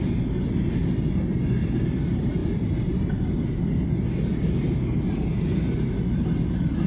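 Steady low rumble of a car driving on a snowy road, heard from inside the cabin: engine and road noise.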